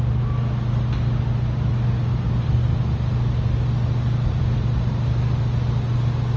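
A steady low hum with no change in level or pitch.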